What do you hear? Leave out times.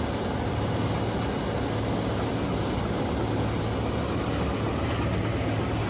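New Cat D3 crawler dozer with a pin-on rake working through wood mulch.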